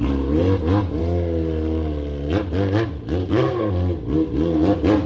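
Yamaha XJ6's inline-four engine, warming up with a loud exhaust: it runs steadily for a couple of seconds, then is revved in a series of quick throttle blips that rise and fall in pitch.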